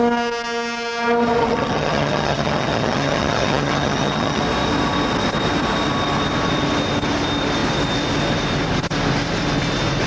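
Horn of ST44 diesel locomotives, one held tone lasting about a second and a half just after the start. It is followed by the steady running of the locomotives' two-stroke 14D40 diesel engines and the rumble of a tank-wagon freight train rolling past.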